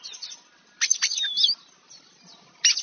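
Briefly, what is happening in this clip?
Indian ringneck parakeets calling.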